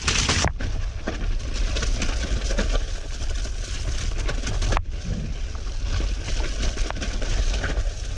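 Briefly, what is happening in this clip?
Rushing, crackling noise of a mountainboard ride over snow.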